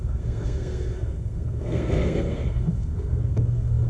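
Microfiber drying towel being pressed and wiped over a car's wet door panel, with a soft swish about two seconds in, over a steady low rumble.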